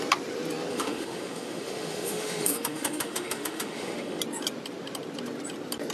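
Metal hand tools clicking and clinking against the front strut-to-knuckle bolts in short irregular taps, heaviest about two and a half seconds in, over a steady mechanical drone in the background.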